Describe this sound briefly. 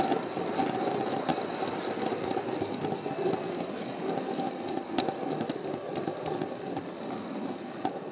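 Model train running along the layout track: a steady rumble of wheels on rail with a steady whine from its small electric motor. Occasional sharp clicks come at rail joints and points.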